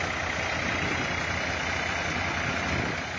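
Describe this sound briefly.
Farm tractor's diesel engine running steadily as it drives a mounted groundnut-digger elevator, with a broad mechanical noise over the engine's low drone.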